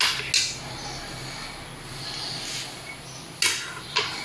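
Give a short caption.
Short sharp clicks and knocks of tin cans and a metal can opener being handled and set down on a countertop.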